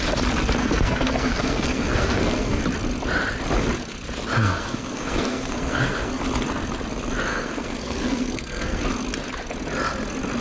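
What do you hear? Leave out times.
Mountain bike riding a dirt trail at speed: wind rushing over the microphone and knobby tyres rolling over the dirt, with a steady low hum and many small rattles and knocks from the bike over the rough ground.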